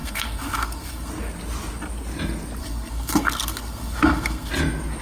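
Water from a hose trickling into a bucket, with a few sharp knocks, the loudest about three and four seconds in.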